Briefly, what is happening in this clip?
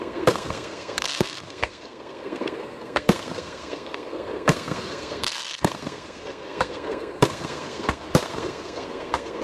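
A 90-shot consumer fireworks cake with 22 mm tubes firing in a steady barrage.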